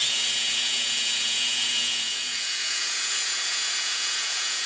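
12-volt cordless drill running steadily, drilling a small hole in an OO gauge model locomotive; it cuts off suddenly at the very end.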